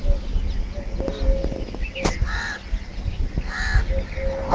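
A crow cawing twice, two harsh calls about a second and a half apart, over a low rumble.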